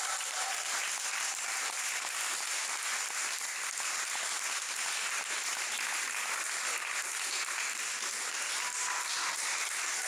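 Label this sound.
board break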